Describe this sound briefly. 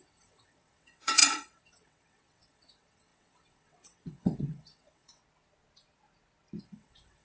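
Short clicks and clinks of a glass baking dish being handled and slid off a wooden cutting board.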